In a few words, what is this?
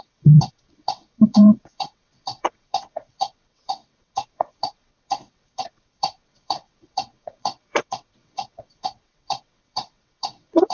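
ticking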